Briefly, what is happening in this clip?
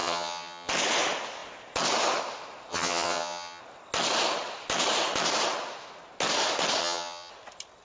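Handgun shots fired singly at a quick, uneven pace, more than a dozen in all, each ringing out and fading.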